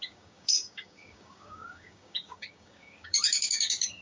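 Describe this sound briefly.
A flock of lovebirds chirping.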